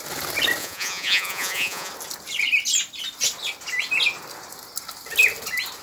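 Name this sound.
budgerigar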